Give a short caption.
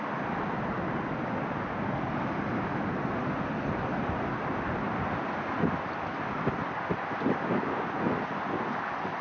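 Military helicopters flying past at a distance: a steady rumble of rotor and engine noise.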